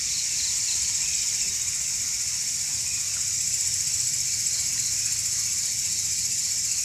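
Night insects, crickets, trilling in a steady high-pitched chorus with a faint regular pulsing.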